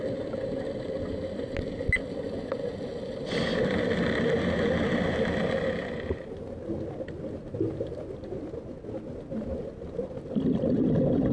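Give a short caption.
Scuba diver breathing through a regulator, muffled through an underwater camera housing: hissing inhales alternate with surging, rumbling bursts of exhaled bubbles. A few sharp clicks cut in along the way.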